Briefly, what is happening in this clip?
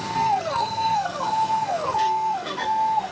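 Road convoy of cars and motorcycles with an escort siren wailing up and down over traffic noise.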